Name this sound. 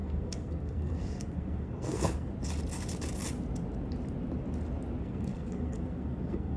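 eating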